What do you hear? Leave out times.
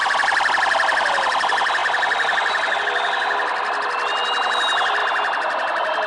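Police car siren sounding with a fast, even pulsing warble, loud and steady, with shorter rising and falling tones over it.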